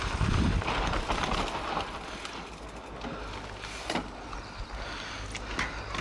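Rockrider AM100S mountain bike rolling slowly down a rough dirt trail: steady tyre and trail noise with a low rumble near the start, and two sharp knocks from the bike about three and a half and five and a half seconds in.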